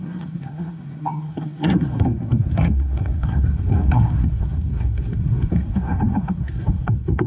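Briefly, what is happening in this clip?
Water sloshing against the hull of a small outrigger canoe, with a steady low rumble of wind on the microphone and scattered knocks and clicks from handling the rod and line while a hooked fish is brought alongside.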